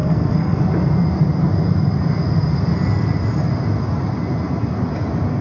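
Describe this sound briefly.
Škoda low-floor trams running through a tunnel.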